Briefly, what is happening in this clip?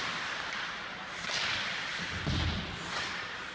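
Ice hockey play: a string of sharp stick-and-puck clacks, about five knocks.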